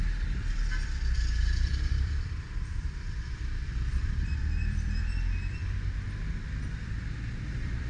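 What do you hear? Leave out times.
Yamaha motorcycle running in city traffic, heard as a steady low rumble of engine and wind on a camera's built-in microphone.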